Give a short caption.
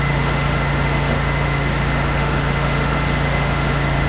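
Engine of a red walk-behind commercial lawn mower running steadily.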